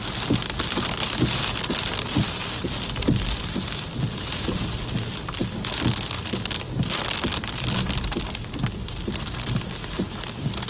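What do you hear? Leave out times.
Heavy rain pelting a car's roof and windshield, heard from inside the moving car: a loud, dense hiss dotted with frequent sharp taps.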